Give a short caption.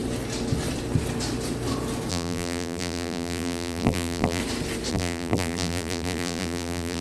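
Spatula scraping and tapping against a nonstick wok while scrambling eggs.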